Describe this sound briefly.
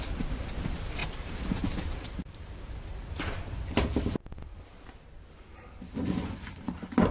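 Irregular knocks, taps and clicks of wooden mould parts being handled as a silicone mould is opened for demoulding.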